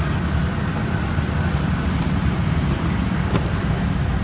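Steady low rumble of road traffic, with a few faint light clicks over it.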